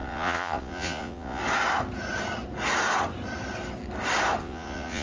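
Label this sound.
blowing breath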